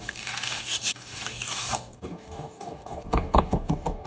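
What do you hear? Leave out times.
A string of kitchen preparation sounds: dry rice grains pouring into a glazed clay pot, running water and splashing, and a run of clicks and taps as a glass jar is handled and its metal lid twisted open.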